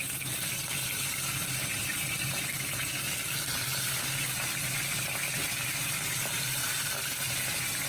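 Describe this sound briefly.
Pieces of fish frying in oil in a nonstick pan: steady sizzling with scattered small crackles and pops. A steady low hum runs underneath.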